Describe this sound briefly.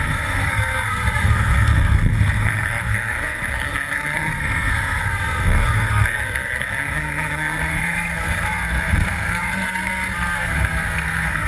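Rotax 125cc two-stroke kart engine at race pace, heard from on board, its revs climbing on the straights and dropping for the corners over and over.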